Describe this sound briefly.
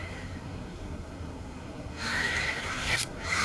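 Spinning reel being cranked in short spells to retrieve a lure.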